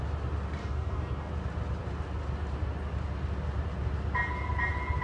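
Low, steady rumble of an Amtrak Cascades diesel passenger train pulling slowly out of the station. About four seconds in, a ringing bell tone starts.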